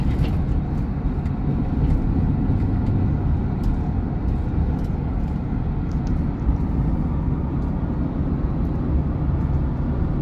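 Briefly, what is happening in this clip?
Vehicle cabin noise while driving: a steady low engine and road rumble, with a few light clicks or rattles here and there.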